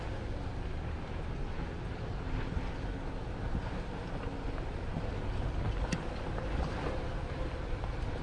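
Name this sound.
wind noise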